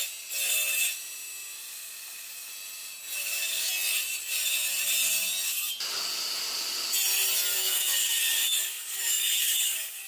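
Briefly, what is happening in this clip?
Heavy woodworking planer machinery cutting old, weathered boat timber: repeated loud bursts of cutting as boards pass the cutters, over the steady hum of the running machine.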